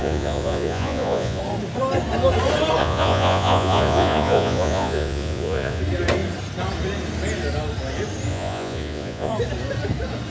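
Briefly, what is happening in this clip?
Electric 1/10-scale RC GT cars racing on an indoor carpet track: faint motor whines sweeping up and down as they accelerate and brake, over a steady background of people talking.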